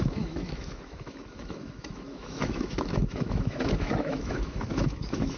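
Mountain bike rolling fast down rocky dirt singletrack: tyres crunching over dirt and rock, with the bike clattering and rattling over bumps and wind rumbling on the microphone. It eases off briefly about half a second in, then the rattling picks up again from about halfway.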